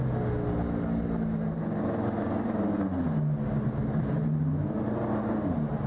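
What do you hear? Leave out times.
Ferrari 599XX's V12 engine running and blipped again and again.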